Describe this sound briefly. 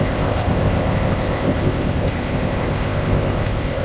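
Five Suzuki 250 hp V6 four-stroke outboard motors running together at high speed, a loud, steady drone mixed with the rush of the churning wake.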